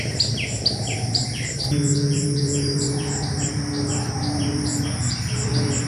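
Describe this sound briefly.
Outdoor garden ambience: insects keep up a steady high, pulsing chirr.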